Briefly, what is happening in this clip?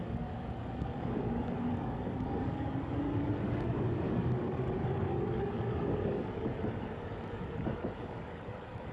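Electric commuter train accelerating.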